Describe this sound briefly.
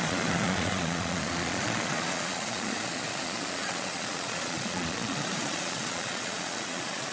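Ocean surf washing steadily on the beach.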